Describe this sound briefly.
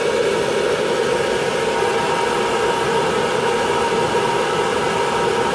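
Hair dryer blowing steadily on a wet toy poodle's coat: an even rushing hum throughout, with a couple of brief faint clicks.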